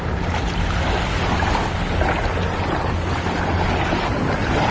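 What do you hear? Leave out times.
Small waves lapping on a sandy shore of a calm sea, swelling and easing irregularly, with wind gusting on the microphone.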